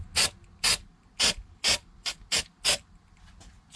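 Aerosol can of dye-penetrant developer spraying in about seven short bursts of hiss, each a fraction of a second, laying a light white coat on an aluminium cylinder head: the last step of a crack check.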